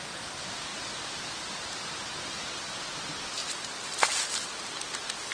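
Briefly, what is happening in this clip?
Steady rushing of running water.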